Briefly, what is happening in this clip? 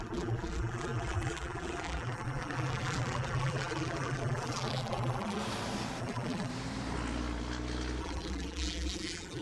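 Heavy truck diesel engines revving hard as they drive past, the engine note rising and falling.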